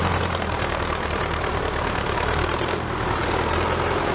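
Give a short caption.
Farm tractor engine running steadily as the tractor works a front dozer blade through loose soil, its low note rising and falling with the load and throttle.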